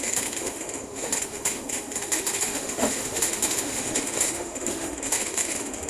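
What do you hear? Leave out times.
Fiat 147 race car's engine running while driving, heard from inside the stripped cabin, with a dense stream of rattling clicks over the engine noise and a thin steady high tone.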